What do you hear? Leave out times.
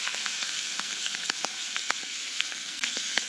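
Venison steaks and canned mushrooms frying in butter in a cast-iron pan: a steady sizzle with scattered pops and spatters.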